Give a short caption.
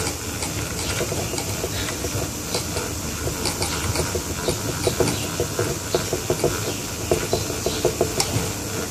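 Motorized display turntable running with a low hum and faint, irregular ticking and clicking.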